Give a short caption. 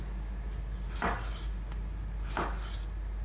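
Kitchen knife slicing a cucumber into thin rounds on a wooden cutting board.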